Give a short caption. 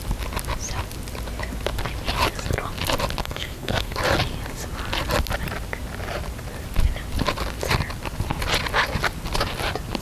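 Soft whispering close to a cheap clip-on microphone, mixed with crackling and a few sharp clicks as the mic and its foam cover are handled, over a faint steady hiss from the mic.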